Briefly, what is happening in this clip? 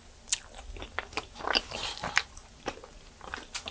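Close-miked eating: biting into and chewing soft cream-filled pastries, with many small sharp mouth clicks and smacks.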